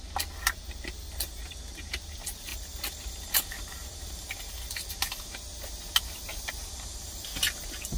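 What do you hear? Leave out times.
Close-up eating sounds: chewing, with light irregular clicks of wooden chopsticks against a stainless steel cup.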